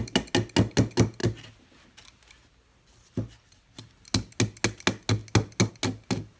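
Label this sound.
knife chopping wood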